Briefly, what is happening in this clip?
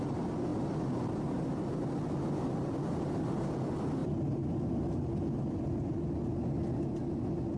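Steady engine and airflow noise inside a jet airliner's cabin during descent, a low even rush.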